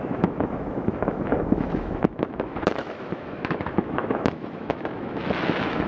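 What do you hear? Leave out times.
Many fireworks and firecrackers going off at once: an unbroken crackle of overlapping bangs.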